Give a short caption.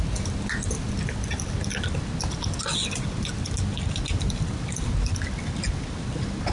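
Red fox eating food from a dish, with irregular crunching and clicking of chewing over a faint steady low hum.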